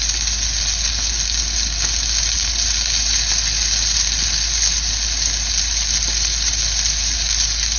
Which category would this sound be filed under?
Sound effects > Objects / House appliances